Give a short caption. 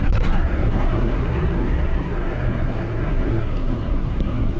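Mercedes-Benz O405 N city bus's six-cylinder diesel engine running, a steady low rumble.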